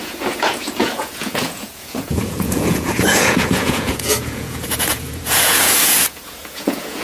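Handling noises: rustling, scraping and light knocks as someone rummages on a carpeted floor and handles clothing, with a sharp hiss about five and a half seconds in that cuts off suddenly.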